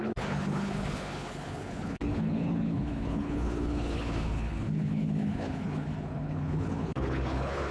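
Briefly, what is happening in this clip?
Motor scooter engines running hard as the scooters sweep through a bend, each at a fairly steady high pitch with some rising and falling revs. It comes as a string of separate pass-bys, each breaking off suddenly into the next, about seven in all.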